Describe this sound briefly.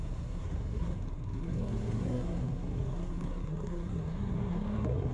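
Audi RS Q8's twin-turbo V8 exhaust, with its large resonator deleted, on the move.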